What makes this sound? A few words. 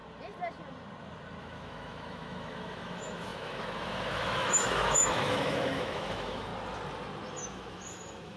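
fire engine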